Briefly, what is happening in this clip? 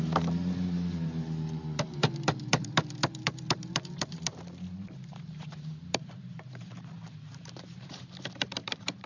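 Fiskars hatchet chopping green sapling wood against a wooden chopping block.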